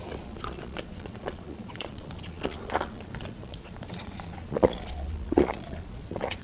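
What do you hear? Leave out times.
Close-miked chewing of pizza, with scattered crisp crunches and wet mouth clicks.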